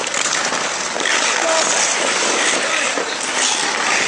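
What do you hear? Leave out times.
Ice hockey skate blades scraping and carving on outdoor rink ice, a steady hiss, broken by sharp clacks of sticks and puck.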